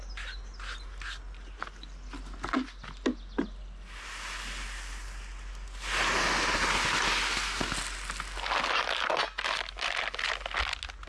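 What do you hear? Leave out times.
Sharp clicks and knocks of objects being handled.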